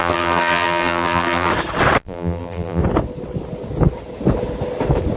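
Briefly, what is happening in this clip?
MEMU electric train running along the track, heard from alongside the coach.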